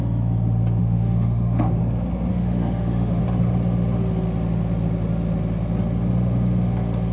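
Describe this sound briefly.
John Deere 35C compact excavator's diesel engine running steadily while its hydraulics work the arm and bucket in gravel, with two sharp knocks from the working gear.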